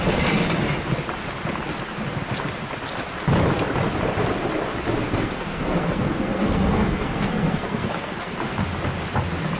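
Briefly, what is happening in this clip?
Steady heavy rain with low rolls of thunder that swell and fade several times.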